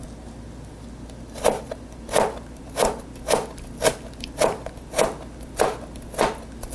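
Knife chopping young galangal into thin matchsticks on a plastic cutting board: an even run of about ten chops, roughly two a second, starting about one and a half seconds in.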